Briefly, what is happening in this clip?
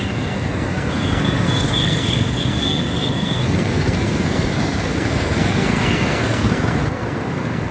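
Road traffic noise on a flooded street, with vehicle horns honking now and then.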